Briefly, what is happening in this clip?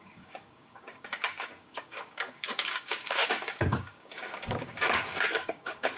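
Football trading cards being handled and sorted: repeated bursts of rustling, sliding and scraping, with a few sharper taps, separated by short quiet gaps.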